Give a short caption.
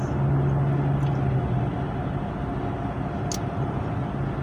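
Steady road noise inside a moving car's cabin, tyres and engine running at highway speed.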